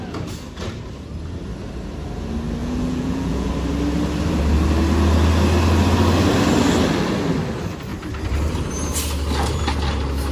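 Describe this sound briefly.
Automated side-loader garbage truck working its route: the diesel engine revs up and falls back in long swells as it drives the hydraulic arm that lifts and empties trash carts. Several sharp bangs and air-brake hisses come in between.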